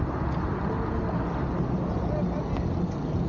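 Steady low rumble of riding an electric bike: wind on the microphone and tyre noise, with faint voices in the background.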